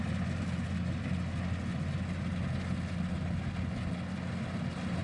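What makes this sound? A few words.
combine harvester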